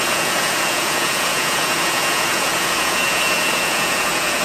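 A Ninja blender's motor running steadily on low, its blade mixing a thick almond-flour dough, with a faint high whine over the motor noise.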